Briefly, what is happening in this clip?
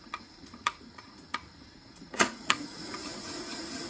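Small electric motor of a 1970s Casdon toy washing machine turning the drum of wet laundry, with clicks and rattles.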